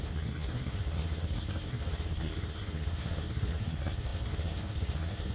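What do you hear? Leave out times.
Motor tricycle's motorcycle engine running steadily while riding along, with a steady hiss over it.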